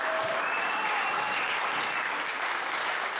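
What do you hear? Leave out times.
Audience applauding for the cast's curtain call: dense, steady clapping, with a few voices calling out and whistling over it.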